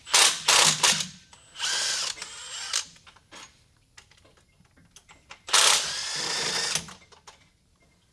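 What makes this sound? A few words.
power tool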